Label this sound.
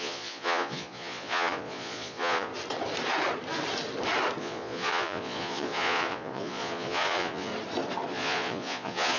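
styrofoam box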